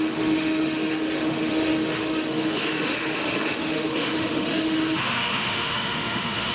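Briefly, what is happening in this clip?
Airbus A330-200's GE CF6-80 turbofan engines running at low taxi power as the airliner taxis: a steady jet rush with a constant low hum.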